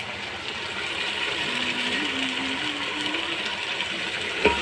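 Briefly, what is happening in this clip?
Masala cooking in a metal pot as it is stirred with a wooden spoon, a steady sizzle with several sharp clicks of utensils against the pot.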